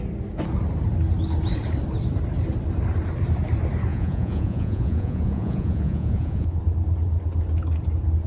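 Wind buffeting the microphone with a steady low rumble, and a few short, high bird chirps scattered through it.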